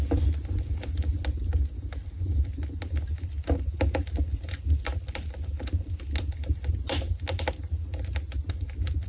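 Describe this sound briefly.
Wood fire burning in a Fisher wood stove's firebox, crackling with many irregular small pops and a few louder snaps, over a steady low rumble.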